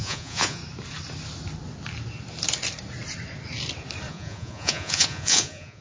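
Handling noise: faint rustling and a few sharp clicks, the loudest about five and a half seconds in as a hand grips the phone close over its lens.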